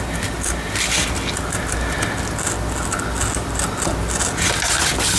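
Hobby knife blade slicing through a printed paper sheet on a wooden cutting board, in a series of short scratchy strokes that grow louder and closer together near the end.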